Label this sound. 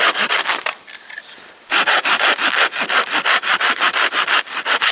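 hand saw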